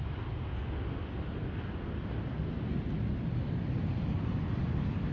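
Aircraft engine noise from a fixed-wing military plane: a loud, deep rumble that slowly builds to a peak and begins to fade near the end, as the aircraft passes.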